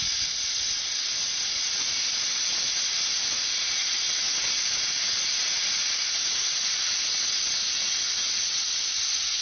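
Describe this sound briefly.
Steady loud hiss of steam escaping low at the cylinders of steam locomotive 012 066-7, an oil-fired three-cylinder DB class 01.10 express engine.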